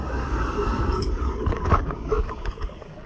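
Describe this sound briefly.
Scuba diver breathing through a regulator, heard underwater.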